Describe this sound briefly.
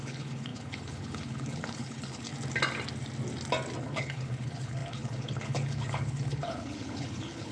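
Small breaded fish frying in a pan of oil: a steady sizzle, broken by a few short, sharp clinks of utensils.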